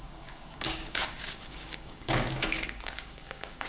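Tarot cards being handled and set down on a table: soft clicks and rustles, in a cluster about a second in and again a little past two seconds.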